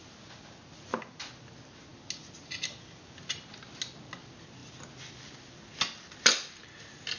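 Small metal parts of a Sheridan Streak air rifle's pump lever clicking and tapping as they are handled and lined up for a pin. There are sharp clicks at the very start, a couple of clicks around six and a half seconds in, and another just before the end.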